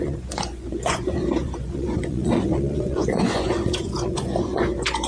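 A man chewing a mouthful of food: wet mouth clicks and smacks coming irregularly, several a second.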